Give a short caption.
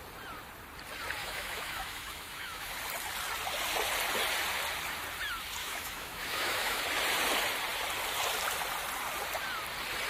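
Small waves lapping faintly on a sandy shore.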